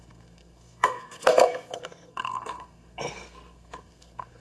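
A wooden ball-drop box being played with: a few sharp knocks and clatters of the ball in the wooden toy, starting about a second in, mixed with a baby's brief grunts.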